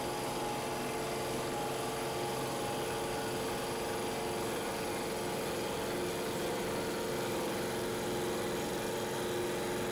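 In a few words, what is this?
wood lathe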